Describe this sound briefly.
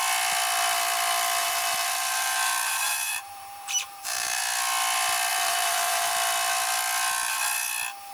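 Gear cutter in a belt-driven milling spindle cutting teeth in a gear blank on a 1936 Sloan and Chace lathe.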